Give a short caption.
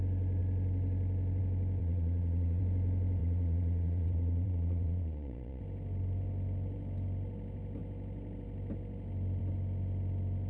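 Yanmar ViO57 mini excavator's diesel engine running, heard from inside the cab.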